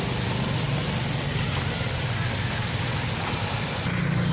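A steady low engine hum over outdoor background noise. It suddenly gets louder about four seconds in.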